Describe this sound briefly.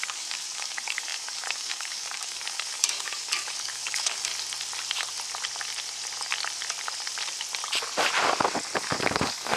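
Sweet potato fries frying in hot canola oil in a pan.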